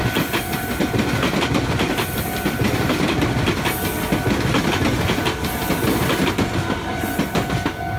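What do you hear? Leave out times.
Japanese level-crossing bell ringing in a steady, repeating ding.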